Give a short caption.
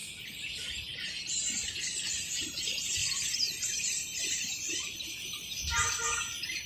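Small birds chirping and twittering in rapid high calls over a steady insect buzz.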